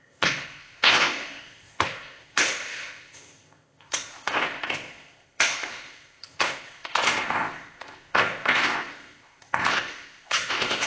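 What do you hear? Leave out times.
Dominoes being picked up and dropped onto a tabletop by a monkey.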